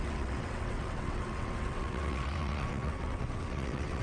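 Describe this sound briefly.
Go-kart engine running hard on track, its pitch wandering up and down with speed and slowly rising overall.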